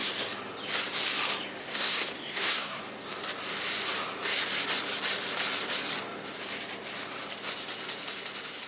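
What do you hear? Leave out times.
Paper towel rubbed briskly over a metal chainsaw guide bar, wiping it clean in runs of quick back-and-forth strokes.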